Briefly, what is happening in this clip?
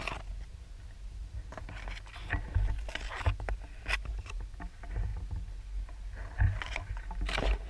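Underwater sound picked up by a submerged camera in a rock pool: a steady muffled low rumble, with three spells of crackling, clicking and scraping as the camera moves through the water.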